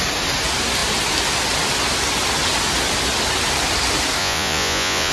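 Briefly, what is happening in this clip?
Steady rain falling on lawns, puddles and paving: an even, unbroken hiss of a downpour.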